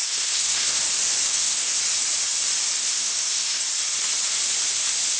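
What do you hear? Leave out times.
Washed basmati rice sizzling loudly in hot ghee in a metal kadai while it is stirred with a metal spatula, with a few scrapes of the spatula on the pan.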